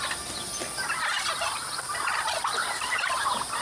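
Domestic turkeys calling faintly: a scattered run of short, soft calls.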